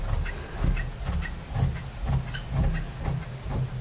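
Scissors cutting through cotton blouse fabric: a faint run of short, irregular snips and cloth rubbing as the blades work along the chalk line.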